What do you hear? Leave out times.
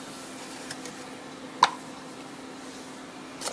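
Plastic measuring cup scooping flour from a paper bag and tipping it into a plastic container.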